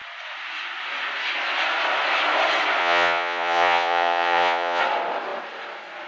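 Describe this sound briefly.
A pack of dirt Late Model race cars, V8 engines at full throttle.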